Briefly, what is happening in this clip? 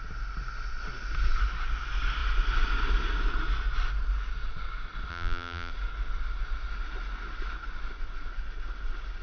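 Wind buffeting a head-mounted action camera's microphone during a run down a ski slope, with a steady scraping hiss of snow sliding under the rider. The rush swells and eases with the rider's speed.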